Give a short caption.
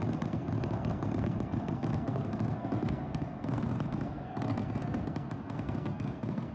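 Fireworks and firecrackers going off in a rapid, continuous crackle of sharp bangs, over the steady din of a packed stadium crowd.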